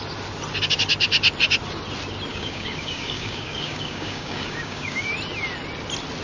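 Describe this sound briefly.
Countryside ambience of scattered bird chirps and several short bursts of fast trilling.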